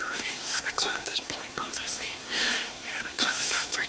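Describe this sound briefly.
A man whispering close to the microphone, breathy and hushed, with sharp hissing consonants.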